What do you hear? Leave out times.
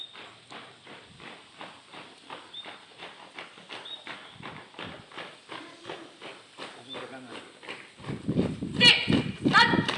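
Footsteps of a group of people jogging on concrete, a quick, steady patter of many overlapping footfalls.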